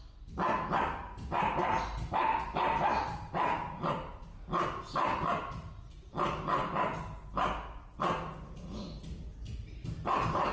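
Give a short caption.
Bhotia puppy barking in quick runs of short barks.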